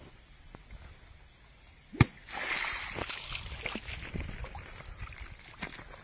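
A sharp click a little over two seconds in, then water splashing and sloshing as hands work in shallow water, with small knocks and drips through it.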